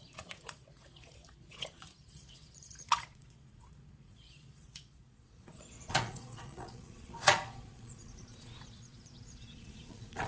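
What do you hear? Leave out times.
Scattered knocks and clicks of kitchen utensils and cookware during food preparation.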